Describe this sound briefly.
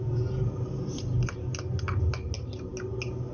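Metal spoon scraping and tapping against the inside of a small bowl while scooping out chopped tomato and green chilli.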